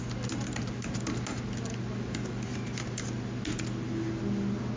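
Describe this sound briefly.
Typing on a keyboard.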